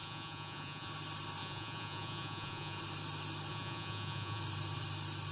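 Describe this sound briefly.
Steady hissing ambient drone with a low hum underneath, made of many held tones.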